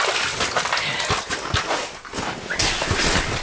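A large lake trout splashing and sloshing in the water of an ice-fishing hole as it is handled, with irregular knocks and scrapes against the ice and slush.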